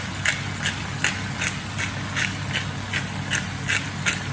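Onion and prawn pieces frying in a pan, with short hissing pulses about two or three times a second over a steady low hum.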